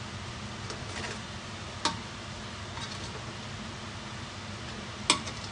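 A utensil clinking against a stainless steel pot while bihon rice noodles are stirred and tossed in it: two sharp clinks about three seconds apart, with fainter taps between.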